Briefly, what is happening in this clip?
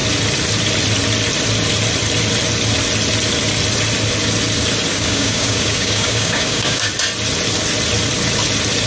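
Lamb steaks sizzling in a roasting tray on a gas hob, a steady noise over a constant low hum.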